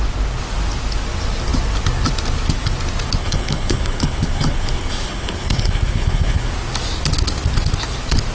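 Computer keyboard typing: a run of quick, light key clicks, then a few sharper, louder single clicks in the second half.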